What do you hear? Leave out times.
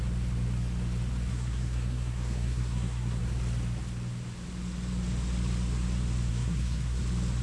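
Outboard motor of a small aluminium runabout boat running steadily at low cruising speed.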